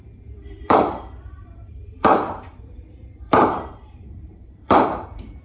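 Leather cricket ball bouncing on the face of an SS Smacker English willow bat: five sharp knocks about a second and a bit apart, the last two closer together, each with a brief ring. It is a ping test of how the willow responds to the ball.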